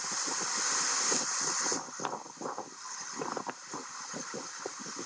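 Wind on the microphone and waves breaking on a sandy shore: a loud rushing for about two seconds, then a lower, uneven rush of surf with many small splashes and crackles.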